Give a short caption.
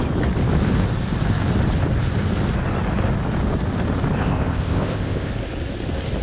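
Wind buffeting the GoPro Hero 7 Black's microphone on a snowboard run, with the board sliding and scraping over the snow.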